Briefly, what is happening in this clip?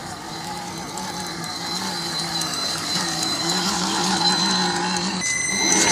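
Electric drive of an RC scale crawler truck, its brushed motor and geared drivetrain whining steadily and growing louder as the truck comes closer.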